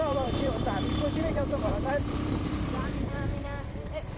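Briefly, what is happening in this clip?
Motorcycle engine running as the bike rides through town traffic.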